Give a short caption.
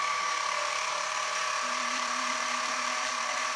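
Sieg X2 CNC mini mill running a program.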